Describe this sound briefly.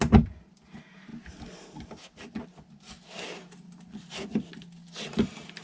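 Manual screwdriver driving a wood screw into a wooden cabinet wall.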